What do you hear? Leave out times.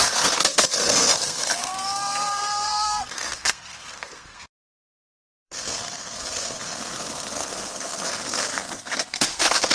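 Skateboard wheels rolling over rough tarmac, with several sharp board knocks and clacks.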